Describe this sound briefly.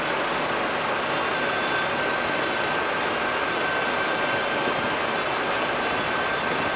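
Steady city traffic noise.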